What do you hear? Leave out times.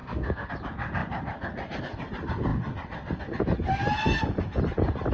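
Steam-hauled train running.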